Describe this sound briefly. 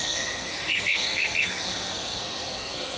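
Several birds singing in turn: phrases of quick repeated chirps and short trills.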